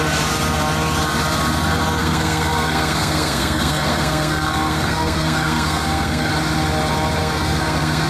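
Case 770 tractor's engine running steadily under load, powering a pull-type New Holland 717 forage harvester as it chops standing corn for silage and blows it into a wagon. The chopper's rushing mechanical noise mixes with the engine's drone.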